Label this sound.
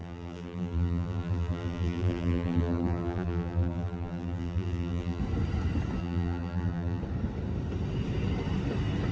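passenger train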